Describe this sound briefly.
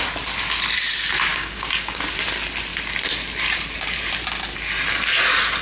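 A bag of brown rice crinkling and rustling while rice is scooped into a measuring cup, with a scatter of small clicks.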